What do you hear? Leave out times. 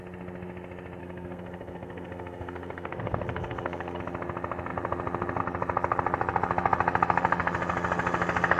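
Helicopter approaching, its rotor and engine growing steadily louder with a rapid beat of the blades.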